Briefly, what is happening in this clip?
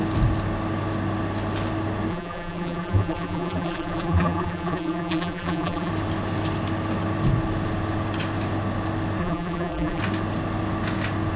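A steady low hum with a few fixed tones over it, and a handful of soft thuds from movement on the stage.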